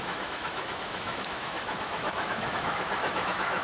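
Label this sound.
steam locomotive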